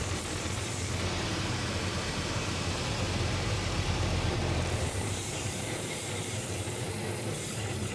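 A last-sanding machine's coarse 24-grit belt grinding a wooden shoe last: a steady motor hum under a rasping hiss of wood being abraded. The hiss eases for a few seconds after about a second and a half, then comes back strongly as the last is pressed harder against the belt.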